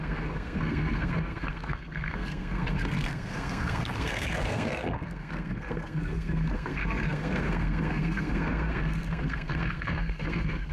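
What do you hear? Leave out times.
Rushing water and splashing spray on a kiteboard-mounted action camera's microphone as the board cuts through waves, with wind buffeting the microphone.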